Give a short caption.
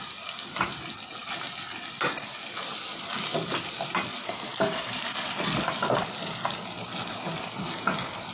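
Chicken and celery frying in a stainless steel pan with a steady sizzle while being stirred, with irregular sharp knocks as the stirring utensil strikes the pan.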